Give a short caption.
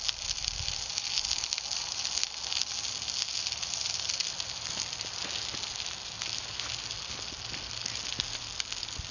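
Bacon and hash browns frying in a cast iron skillet.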